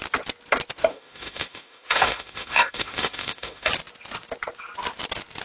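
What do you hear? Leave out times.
Kitchen knife peeling a raw potato by hand: a run of short, irregular scraping and cutting strokes.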